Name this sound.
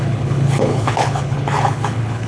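plastic container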